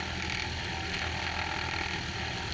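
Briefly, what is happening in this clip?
Cessna 182H's six-cylinder Continental O-470 engine and propeller running steadily at idle, picked up by a microphone on the outside of the airframe.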